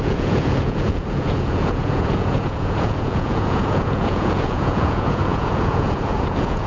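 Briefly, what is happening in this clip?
Indian Springfield Dark Horse's 111 cubic inch V-twin running steadily at highway cruising speed, with a constant rush of wind and road noise over it.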